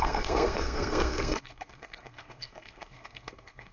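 Close-up, wet chewing of boiled papaya stem coated in spicy peanut sauce, with small crunches and mouth clicks. About one and a half seconds in it stops abruptly, and the rest is almost silent apart from faint ticks.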